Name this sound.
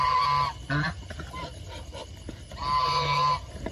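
goose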